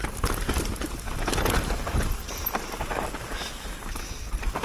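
Mountain bike riding down a dirt singletrack: tyres on the dirt and the bike rattling and knocking over bumps, with wind rumble on the microphone.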